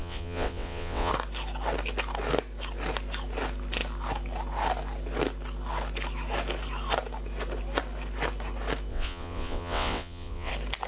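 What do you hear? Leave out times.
Close-up biting and chewing of a cake of soft, powdery ice: many crisp crunches in quick succession. A steady low hum runs underneath.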